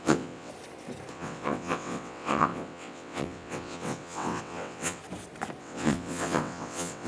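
Clear plastic vapor barrier sheet crinkling and rustling as gloved hands press it back onto a car's inner door panel, with scattered light clicks and taps at irregular intervals.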